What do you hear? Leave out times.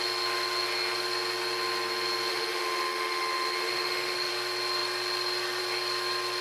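Horizontal cutting frame on a rose engine lathe running.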